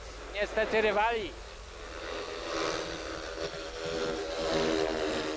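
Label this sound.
speedway motorcycle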